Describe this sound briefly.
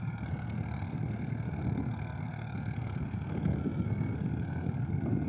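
Tractor engine running steadily under load while it pulls a tilling implement across a field.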